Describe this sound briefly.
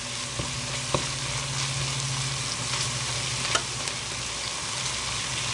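Grated garlic frying in hot vegetable oil, sizzling steadily on medium-high heat. A metal spoon stirs it, scraping and knocking against the pot now and then.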